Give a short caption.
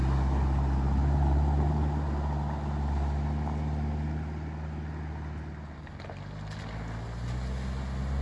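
Toyota Prado 90 Series 4WD crossing a deep river.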